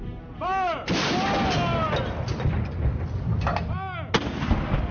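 Field gun firing twice, about three seconds apart, each shot sudden and followed by a long ringing tail.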